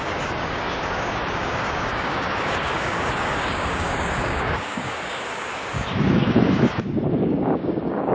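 Outdoor wind: a steady rustle of wind through tree leaves, with louder, lower gusts buffeting the microphone in the last two seconds.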